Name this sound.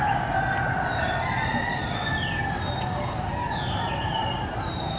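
rooster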